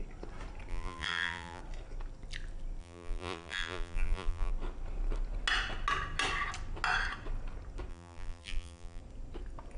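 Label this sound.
chewing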